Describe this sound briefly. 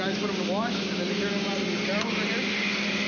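Steady, loud drone of dairy machinery, a constant low hum with hiss over it.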